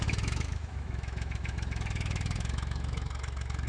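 IMT 539 De Luxe tractor's three-cylinder diesel engine running steadily just after starting, with an even, pulsing rumble.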